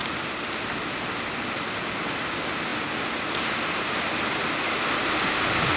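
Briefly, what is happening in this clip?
Heavy rain pouring down in a steady hiss.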